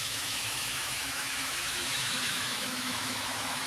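HO scale model train, an Athearn Genesis EMD SD70M diesel locomotive at full throttle, running on sectional track: a steady hiss of motor and wheels with a faint low hum.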